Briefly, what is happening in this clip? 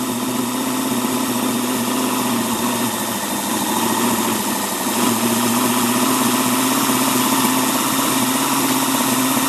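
One-third-scale model Ford 8BA-style flathead V8 engine running at a steady idle.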